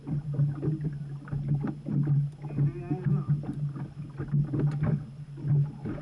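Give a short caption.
Racing hydroplane idling on the water, heard from inside its cockpit: a steady low engine hum under frequent sharp knocks and slaps of the hull and cockpit fittings.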